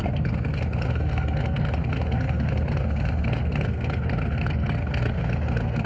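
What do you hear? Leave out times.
A 2008 Mustang GT's supercharged 4.6-litre three-valve V8, fitted with Detroit Rocker camshafts, shorty headers and Flowmaster mufflers, idling steadily, heard loud at the tailpipe.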